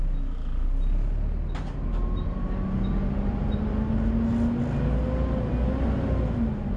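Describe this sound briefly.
A Volvo B7TL double-decker bus heard from inside on the upper deck. Its diesel engine idles with the cooling fan running.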